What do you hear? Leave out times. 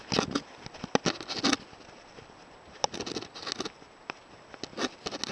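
Mountain bike rattling and clattering over a bumpy dirt trail.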